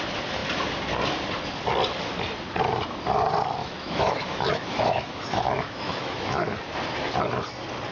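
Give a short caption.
Two Labrador retrievers play-fighting, growling at each other in short, irregular bursts.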